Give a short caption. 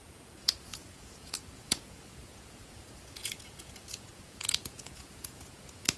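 Sharp, scattered plastic clicks and taps as small plastic tube containers are handled and their caps worked open, with near silence between the clicks.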